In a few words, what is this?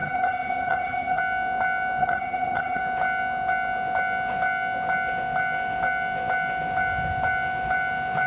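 level crossing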